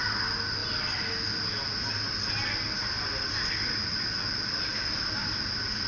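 Indoor vertical wind tunnel running at flying speed: a steady rush of air and fan drone with a constant high whine over a low hum.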